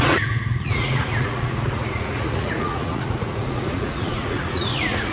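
Animal calls: short whistles, each falling in pitch, repeated about once a second over a steady low hum. A loud hiss cuts off abruptly just before they start.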